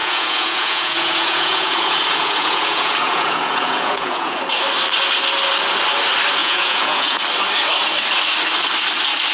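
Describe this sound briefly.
Inside a Volvo single-deck bus with a Wright body on the move.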